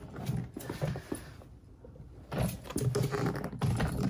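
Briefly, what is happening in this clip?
Clicks and knocks of a fibreboard suitcase with leather straps and metal fittings being handled and turned over.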